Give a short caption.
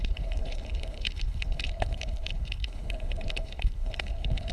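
Underwater sound picked up by a submerged camera while snorkeling over a shallow reef.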